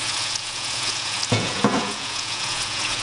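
Uncooked rice sizzling as it fries in a hot pan and is stirred. There is a single sharp knock just after the start, as the metal bowl it was tipped from is tapped against the pan, then a couple of softer thumps midway.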